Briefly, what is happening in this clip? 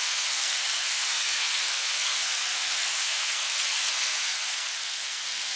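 Steady rushing hiss of a waterfall pouring over rock slabs in white water.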